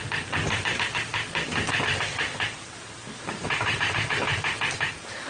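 Treadle spinning wheel running as flax is spun, giving a faint, rapid, even ticking from its moving parts. The ticking breaks off about halfway through, picks up again briefly, and stops about a second before the end.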